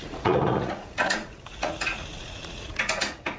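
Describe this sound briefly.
Irregular metallic clinks and rattles as a throttle linkage kit's bracket, rod and screws are handled and set against the Ducar 212 engine's recoil housing, some knocks ringing briefly.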